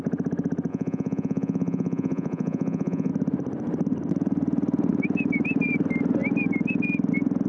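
Royal Enfield Thunderbird 350X single-cylinder engine running under way with a steady, even beat. A string of short, high chirps comes in over it about two-thirds of the way through.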